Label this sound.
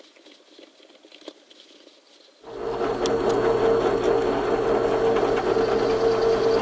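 drill press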